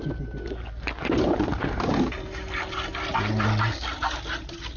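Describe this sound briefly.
Animal calls in a farmyard.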